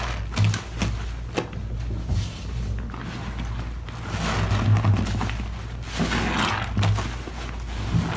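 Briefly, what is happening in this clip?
Wet, soap-soaked waffle-textured heart sponge squeezed and wrung by rubber-gloved hands in a basin of lather: squelching squeezes at irregular intervals, with crackling foam.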